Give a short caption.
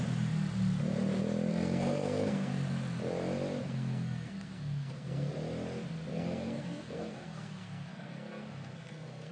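A cat growling.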